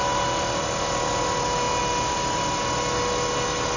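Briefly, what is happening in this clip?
Autocrane 5005EH electric-hydraulic crane's pump motor whining steadily as the boom telescopes out.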